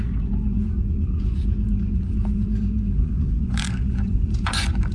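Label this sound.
ratchet screwdriver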